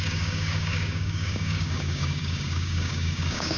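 Steady low hum of a small electric motor driving a kayak, cutting off about three and a half seconds in, followed by a few light clicks of handling.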